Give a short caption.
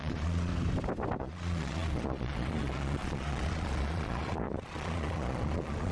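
Mooney M20 single-engine propeller plane landing, its engine droning steadily at low power through touchdown and rollout, with wind noise on the microphone.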